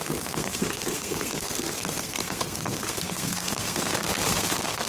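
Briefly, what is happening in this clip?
Steady rain falling.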